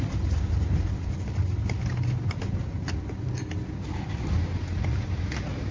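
Scattered light metallic clicks and taps of a screwdriver and starter-motor parts being handled during reassembly, over a steady low hum.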